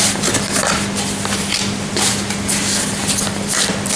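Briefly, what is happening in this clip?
A tarot deck being shuffled and handled by hand: faint, irregular snaps and slides of cards, a few at a time, with a card drawn and laid on the table.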